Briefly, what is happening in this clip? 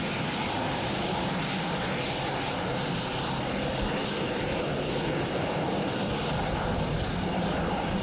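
Eurofighter Typhoon's twin EJ200 turbofan engines running at low taxi power: a loud, steady jet whine with high whistling tones over a rushing hiss.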